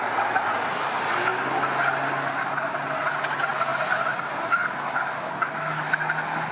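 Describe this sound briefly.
Cars being driven hard on a race circuit, engines running at high revs, with tyres squealing through the corner.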